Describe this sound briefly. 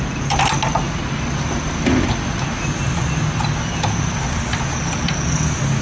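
Light plastic clicks and taps as gloved hands handle a smoke absorber's plastic housing and filter grille.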